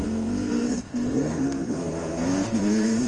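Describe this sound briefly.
Dirt bike engine revving up and down continuously while ridden along a trail.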